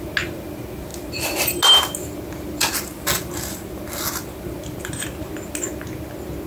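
Small brass and copper toy kitchenware clinking as it is handled: one sharp clink with a brief ring about one and a half seconds in, then a few lighter taps and clicks.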